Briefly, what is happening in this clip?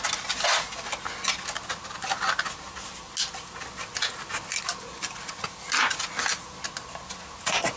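Irregular small clicks, taps and scrapes of hands working the wires and metal fittings on the wooden base board of an antique Violet Ray while its condenser is replaced.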